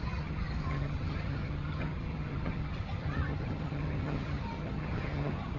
YiTong Park, Taipei - Sitting in the park
Children and adults, Environmental sounds, Motorcycle sound, Traffic Sound, Binaural recordings, Zoom H4n+ Soundman OKM II
Taipei City, Taiwan